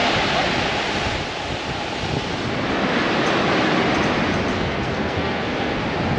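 Steady wash of ocean surf with gusting sea breeze buffeting the microphone in low rumbles.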